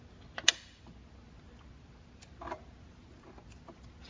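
A few sharp metallic clicks and taps, the loudest just under a second in, as a metal locating pin is worked into the S54 engine's camshafts to check the cam timing.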